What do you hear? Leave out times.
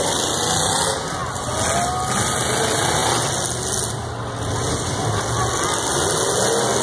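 Several demolition derby pickup trucks' engines running and revving, their pitch rising and falling again and again as the trucks manoeuvre.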